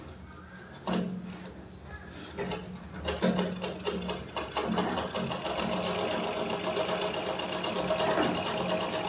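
An overlock (interlock) machine serges the edge of a handkerchief. It starts with a few knocks, then runs with a steady hum, and from about three seconds in it stitches fast and evenly.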